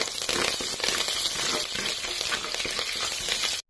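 Curry leaves, lentils and mustard seeds sizzling and crackling steadily in hot oil, the tempering for a thoran. The sound breaks off for a moment near the end.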